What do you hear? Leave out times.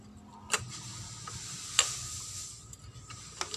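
A few light metallic clicks and taps as a new aluminium cylinder block on a Yamaha Vega ZR engine is worked down over the piston and its rings.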